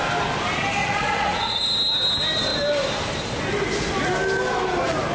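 Indoor gym hubbub of players and spectators talking and calling out, with a basketball bouncing. About one and a half seconds in, a referee's whistle blows one steady, high blast lasting just over a second.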